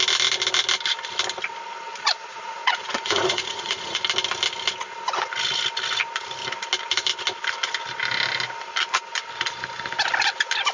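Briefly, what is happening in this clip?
Sandpaper on a wooden sanding stick rubbed by hand over plywood, in quick irregular back-and-forth strokes.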